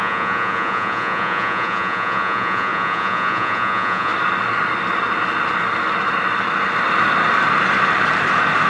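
HO scale model train running on the layout track: a steady hiss-like running noise from wheels on rail and the locomotive motors, getting a little louder about six and a half seconds in as the cars pass close by.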